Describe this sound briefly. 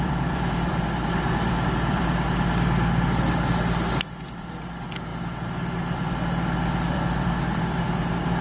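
Class 222 Meridian diesel multiple unit standing at the platform, its underfloor Cummins diesel engines idling with a steady low hum.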